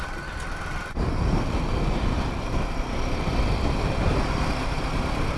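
Riding noise of a Royal Enfield Himalayan 450 at road speed: its single-cylinder engine running steadily under heavy wind rush on the microphone. About a second in the sound breaks off for an instant and comes back with more low rumble.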